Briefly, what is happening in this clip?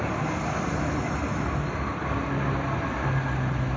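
Southeastern class 465 Networker electric multiple unit running into the station and slowing to a stop.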